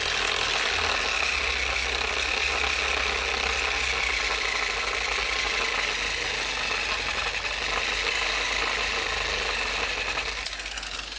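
Angle grinder fitted with a homemade speed controller and a sandpaper disc, sanding a steel axe head held in a vise: a steady motor hum with the hiss of abrasive on metal, easing off near the end.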